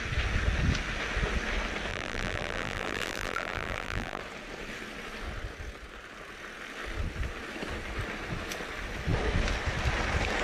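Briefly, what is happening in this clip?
A mountain bike rolling over a sandy dirt trail, tyres on loose dirt, with wind buffeting the microphone and a few sharp clicks and rattles from the bike or stones.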